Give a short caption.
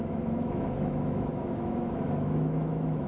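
Cabin of a Nova Bus LFSA articulated city bus running: a steady engine and drivetrain drone with humming tones throughout.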